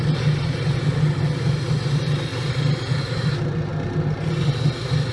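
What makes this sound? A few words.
wood lathe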